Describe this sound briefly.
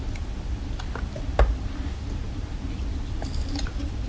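A flat rib pressed against the wall of a wet clay cylinder on a spinning potter's wheel, making a soft, even scraping hiss.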